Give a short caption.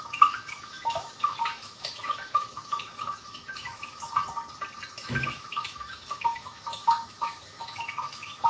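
Tabletop ceramic cascading fountain: water trickling from jug to jug, with a constant, irregular run of small drips and plinks.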